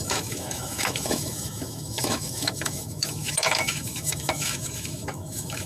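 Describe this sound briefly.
Metal hand tools and parts clinking and clicking during work on a car engine.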